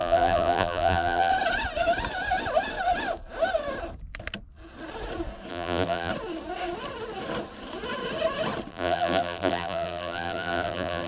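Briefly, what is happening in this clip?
Radio-controlled car driving, its motor whine rising and falling in pitch with the throttle, with a few short breaks.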